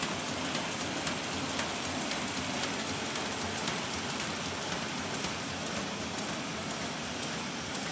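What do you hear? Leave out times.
KM330 paper bag machine running at production speed.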